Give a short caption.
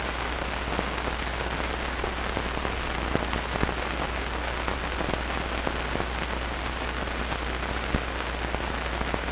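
Steady hiss over a low hum, with scattered faint clicks and crackles and no sound of the scene itself: the noise floor of a transfer of silent home-movie film.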